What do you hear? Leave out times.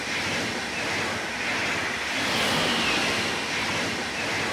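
IC2 double-deck InterCity train with a class 146 electric locomotive passing close at speed.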